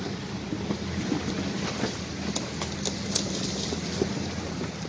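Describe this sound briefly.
Off-road vehicle engine running steadily, with scattered knocks and rattles.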